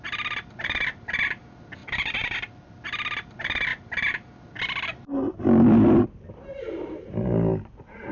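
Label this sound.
animal calls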